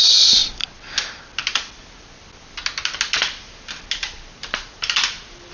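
Typing on a computer keyboard: several short, irregular clusters of key clicks.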